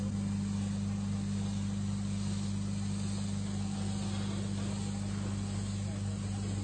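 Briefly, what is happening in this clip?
Coffee-bean linear weigher and packing machine running with a steady low electrical hum over machine noise.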